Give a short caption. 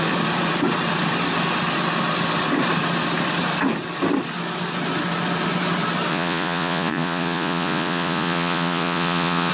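Excavator engines running loud and low, cutting abruptly to a quieter, steady engine hum from a Hitachi tracked excavator.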